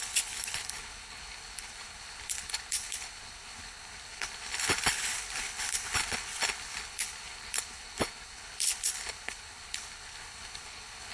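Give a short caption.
Wood campfire crackling.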